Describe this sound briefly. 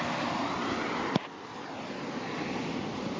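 Mercedes-Benz SLK200 Kompressor with its 2-litre supercharged four-cylinder, heard as engine and tyre noise that swells as the car approaches.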